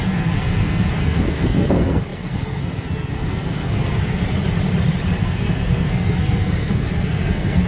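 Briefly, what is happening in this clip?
Road and engine noise inside a BMW's cabin while driving.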